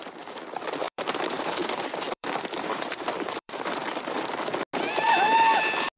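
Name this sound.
hooves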